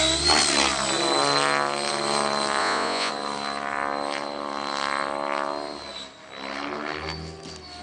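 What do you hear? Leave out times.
Align T-Rex 700 radio-controlled helicopter spooling up.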